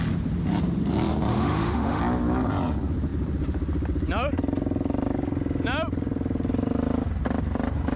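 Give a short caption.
ATV engines running close by, idling and revving.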